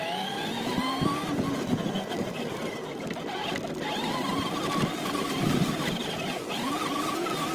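Traxxas radio-controlled car's motor whining as it drives, its pitch rising and falling with the throttle, heard up close from on board over a rough rushing noise of tyres on the ground.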